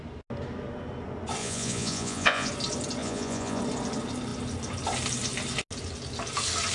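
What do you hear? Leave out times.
Spiced hard-boiled eggs frying in hot oil in a kadai.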